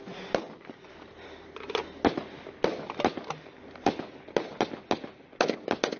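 Rifle gunfire: a string of single sharp shots at irregular spacing, sparse at first and coming faster in the second half, about a dozen in all.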